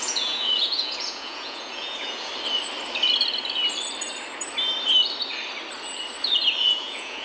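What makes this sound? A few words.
birds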